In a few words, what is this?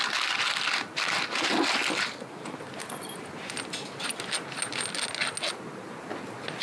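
twigs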